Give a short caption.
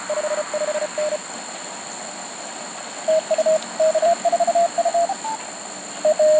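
Morse code (CW) from a Mountain Topper MTR4B QRP transceiver: a single tone of about 600 Hz keyed in dits and dahs as contest exchanges are sent and received.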